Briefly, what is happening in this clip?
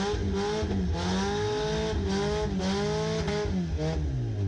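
Demolition derby car's engine heard from inside the cabin, revving hard.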